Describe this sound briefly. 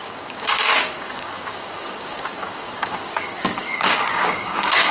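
Small plastic clicks and scrapes as the body shell of a Kato SD70MAC HO-scale model locomotive is worked onto its chassis and its clips pressed home, with a small screwdriver and fingers.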